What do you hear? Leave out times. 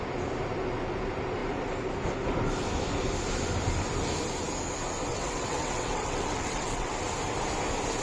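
Cabin noise of an MTR M-Train electric multiple unit running through a tunnel: a steady rumble of wheels and running gear.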